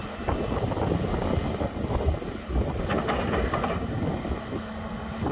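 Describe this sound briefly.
Volvo crawler excavator's diesel engine and hydraulics working steadily under load as the arm digs and swings bucketloads of earth.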